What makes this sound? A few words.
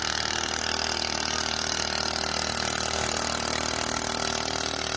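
boat engine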